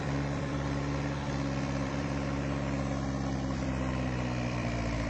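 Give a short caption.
Tractor diesel engine running hard as the tractor drags a blade through loose soil.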